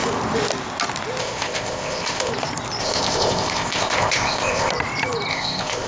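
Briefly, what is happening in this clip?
Wood fire of sticks and pine cones crackling, with sharp irregular pops. A bird coos softly in the background.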